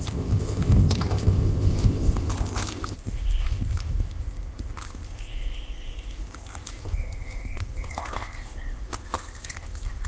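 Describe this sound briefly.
Hands sloshing and splashing in shallow muddy water, groping through the mud for fish, a string of short wet splashes over a steady low rumble.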